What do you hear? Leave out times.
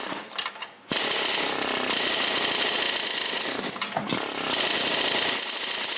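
Ingersoll Rand 118MAXK long-barrel pneumatic air hammer with a flat chisel, rattling rapidly against a strut top that has rusted solid to its mounting plate, to break it free.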